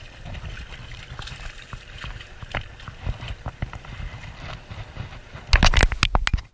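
Wind rumbling on the microphone over moving river water while a hooked fish is reeled in, then a quick run of loud splashes about five and a half seconds in as the fish thrashes at the surface close by.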